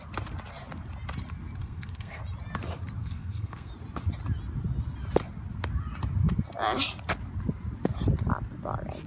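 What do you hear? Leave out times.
Footsteps and handling noise from a hand-held phone carried by someone moving across a dirt and grass field.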